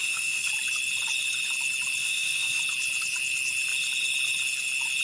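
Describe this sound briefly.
Night insect chorus: crickets trilling in steady, unbroken high tones, with another insect's call pulsing in short repeated bursts above them. A faint trickle of water runs underneath.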